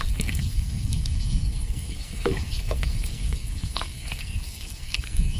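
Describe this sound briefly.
Water sloshing and splashing in a plastic basin of fish fry as it is dipped and tipped into a pond, over a steady low rumble, with scattered small clicks and drips.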